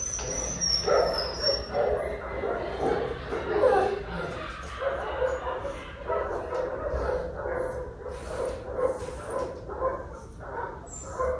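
Miniature poodle puppy whining in short, repeated calls.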